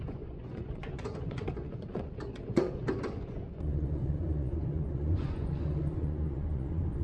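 Hail hitting a window in irregular sharp clicks. About three and a half seconds in, the sound switches suddenly to the steady low rumble of a train passing a station, which cuts off at the end.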